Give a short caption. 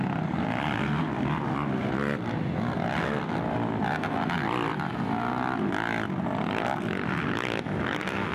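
Racing quad ATV engines revving hard, their pitch rising and falling without a break as the riders accelerate and shift around the track.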